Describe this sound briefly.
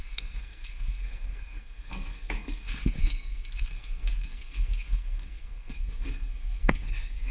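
Scattered sharp knocks and clicks at irregular intervals over a steady low rumble.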